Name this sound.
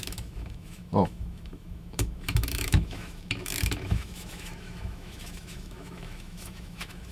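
torque wrench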